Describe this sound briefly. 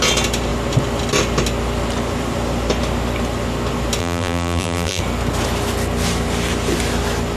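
Scattered light clicks, taps and clinks of ironing by hand: the iron and garments being handled and set down on an ironing board, over a faint steady hum.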